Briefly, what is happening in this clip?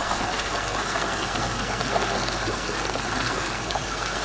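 Steady faint outdoor background hiss.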